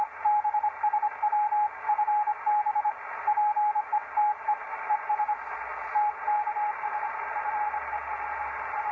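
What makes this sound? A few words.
radio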